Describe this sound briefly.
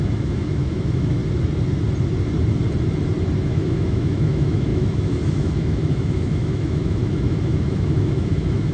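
Steady low rumble of engine and airflow noise inside the cabin of a Boeing 777-200 twinjet descending on approach to land, heard from a window seat beside the wing and engine.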